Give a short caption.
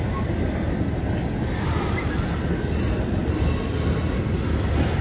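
Freight cars of a manifest train rolling past at close range.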